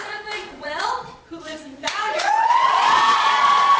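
A small group clapping and cheering. Scattered claps and voices come first, then about halfway through a long, held whoop rises over the clapping.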